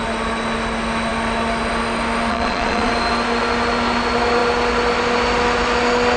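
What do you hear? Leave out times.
Double-headed BR232 diesel locomotives, with their V16 diesel engines, hauling a heavy freight train toward the listener under power. The engine drone grows steadily louder as they approach, with a thin high whine slowly rising in pitch.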